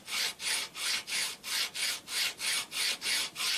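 Flat hand file rasping back and forth over a coin set in a wooden holder, in even strokes of about three a second, grinding one face of the coin down flat.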